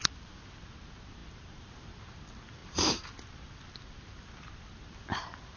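Mushroom-picking handling noises: a sharp click just after the start as a knife cuts a funnel chanterelle stem, then two brief rustles about two and a half and five seconds in.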